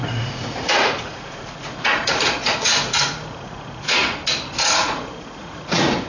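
Irregular sharp metallic clicks and clacks, single and in quick bunches, of a socket wrench being fitted onto and worked on a generator engine's oil drain plug.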